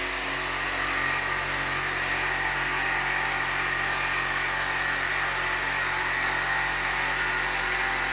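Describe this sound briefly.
Steady mechanical whir and hum of a running motor or fan, even in level.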